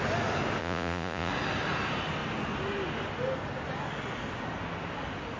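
Steady outdoor traffic and vehicle noise, an even rumble and hiss, with faint voices of people talking.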